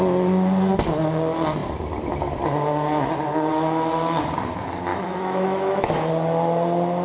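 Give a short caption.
Rally car engines at full throttle on a tarmac stage, the pitch climbing again and again and dropping at each gear change.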